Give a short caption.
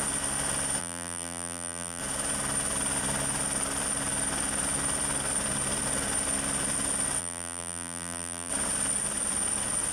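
Helicopter hovering close by: a steady high turbine whine over the fast, even beat of the rotor blades.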